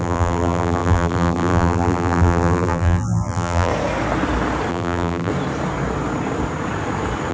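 Steady low background rumble of outdoor noise, with a faint thin high tone held throughout and a brief dip in the middle range about three seconds in. No bird call stands out.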